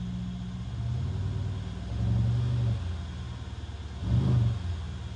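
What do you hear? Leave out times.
Mercedes-Benz CLS550's M278 4.7-litre twin-turbo V8, straight-piped by a muffler delete, idling deep and loud after a cold start, the note slowly quieting.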